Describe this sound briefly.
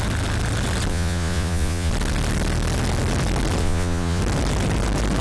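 Road and tyre noise picked up by a camera under a moving vehicle beside its front wheel: a loud, steady rush with a low engine and drivetrain drone beneath it, near the top of the recording level throughout.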